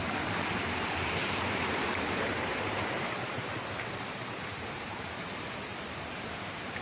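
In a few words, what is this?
waterfall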